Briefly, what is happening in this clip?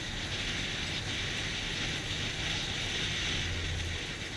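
Side-by-side UTV driving along a dirt road.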